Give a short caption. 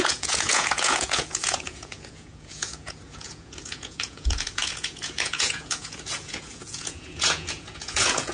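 Trading-card pack wrappers crinkling and baseball cards being handled and flipped through, in irregular bursts of rustling with quieter gaps between.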